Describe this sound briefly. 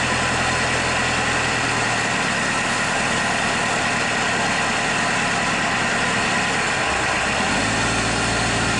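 Ford Transit's diesel engine running after a hard cold start helped with ether.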